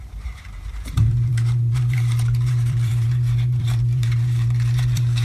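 Paper flaps being folded and pressed by hand, with faint rustles and small taps. About a second in, a steady low hum starts abruptly and runs on.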